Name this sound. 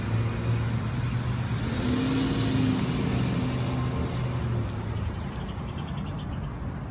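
vehicle engine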